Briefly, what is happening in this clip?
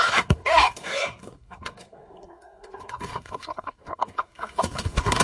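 Chickens clucking.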